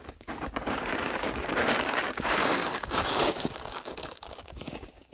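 Plastic birdseed bag crinkling as it is tipped and shaken over a platform feeder, with seed pouring out onto the tray. The sound builds, is loudest in the middle, then tails off.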